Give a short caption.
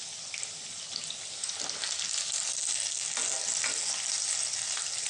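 Potato cheese balls deep-frying in hot oil, a steady sizzling and crackling. A few light knocks come as a slotted spoon lifts the fried balls out of the pan.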